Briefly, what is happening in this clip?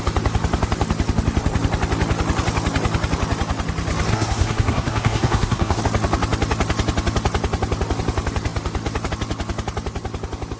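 Helicopter rotor sound.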